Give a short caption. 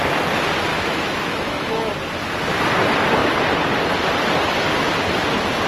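Sea surf washing on a beach.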